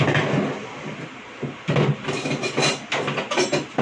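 Kitchen handling noises: irregular knocks and clicks of utensils and containers being moved about on a counter, with rustling, the sharpest knocks about two seconds in and again near the end.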